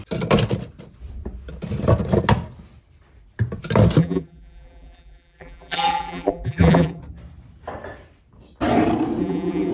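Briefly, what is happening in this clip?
Split firewood knocking and clattering in a series of separate bursts as pieces are dropped and stacked into a brick stove's firebox.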